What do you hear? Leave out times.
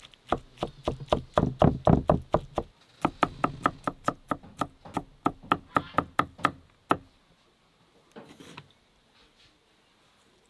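Large kitchen knife chopping soft roasted peppers, tomatoes and eggplant on a thick wooden cutting board.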